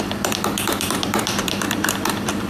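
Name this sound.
spoon in glass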